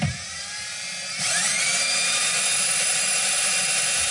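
Power drill's motor whining as it drives a toilet-seat bolt tight into a rubber expansion anchor. A knock comes just after the start, then the whine rises in pitch about one and a half seconds in and holds steady.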